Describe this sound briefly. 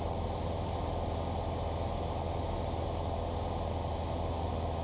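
Cessna 172's piston engine and propeller running steadily in flight, heard inside the cabin as a loud, even drone with a strong low hum.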